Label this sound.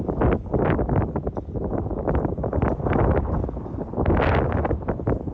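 wind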